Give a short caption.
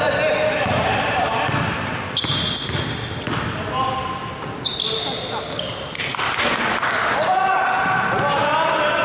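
Indoor basketball game: players' voices calling out over a basketball bouncing on the hardwood court, with sharp knocks scattered through, echoing in a large sports hall.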